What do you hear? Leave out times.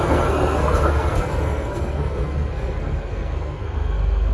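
V/Line VLocity diesel multiple unit pulling out and passing close by.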